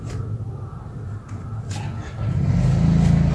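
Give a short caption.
A short-handled shovel scraping and clinking as soil and stones are dug out of a hole around a buried water pipe, in irregular strokes over a steady low hum.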